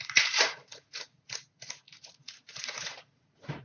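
A hockey card pack's foil wrapper crinkling as it is opened, then a run of short swishes as the trading cards are slid through one by one, about three a second.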